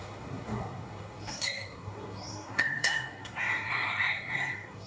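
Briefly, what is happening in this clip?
A rooster crowing.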